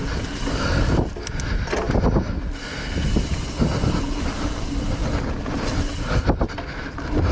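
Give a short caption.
Mountain bike being ridden over rough singletrack: the tyres roll over dirt and roots, and the bike knocks and rattles irregularly over the bumps.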